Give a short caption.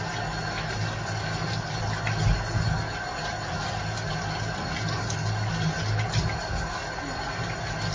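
Kitchen tap running steadily into the sink while something is washed under it by hand, with a few small knocks.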